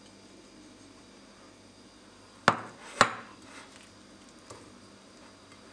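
Two sharp knocks on a glass mixing bowl about half a second apart, then a much fainter one, as powdered sugar is tipped into butter and cream cheese.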